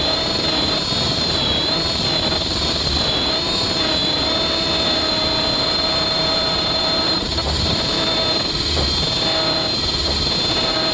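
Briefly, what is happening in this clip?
Electric RC helicopter in flight, close up from its tail boom: a steady, loud motor and gear whine made of several high tones. The pitch wavers slightly as the rotor load changes during manoeuvres.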